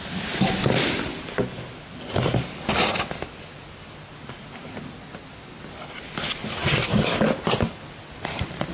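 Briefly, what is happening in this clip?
Clear plastic box rustling and crinkling as hands turn and grip it, in irregular bursts with quieter gaps and a few sharp clicks and crackles of the stiff plastic.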